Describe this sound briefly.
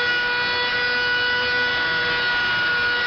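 Small electric router held upside down, running at full speed with a loud steady whine while the edge of a chrome-plated metal guitar bridge is trimmed against its bit.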